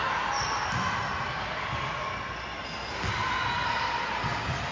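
Reverberant din of a busy multi-court indoor volleyball hall. Balls bounce and are hit, with a few short high squeaks, over a steady background of voices.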